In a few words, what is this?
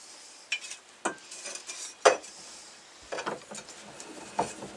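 angle grinder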